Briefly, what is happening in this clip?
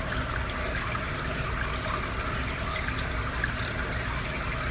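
Water running steadily through a two-current choice flume: an even, unbroken flow that stays the same throughout.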